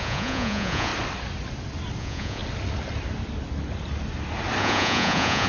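Small waves breaking and washing up a sandy beach. A gentle wash comes about a second in, and a larger wave swells up, peaks about five seconds in and fades.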